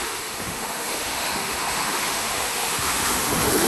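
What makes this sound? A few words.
ocean waves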